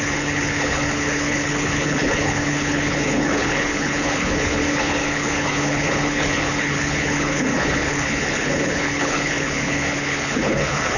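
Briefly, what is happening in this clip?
Kotoden 1070 series electric train running, heard from inside the car.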